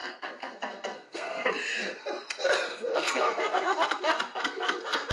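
Men laughing hard, broken by coughs. Sharp clicks come in during the second half.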